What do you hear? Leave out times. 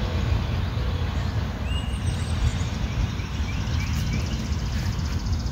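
Outdoor ambience: a steady low rumble, with small birds chirping now and then in short runs of high notes.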